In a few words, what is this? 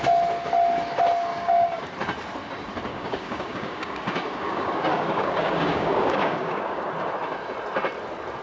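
crossing bell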